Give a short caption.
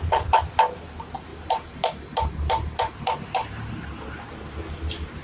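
Hammer blows on steel at a seized bolt in a Honda Tiger's rear wheel hub, held in locking pliers, to knock it loose.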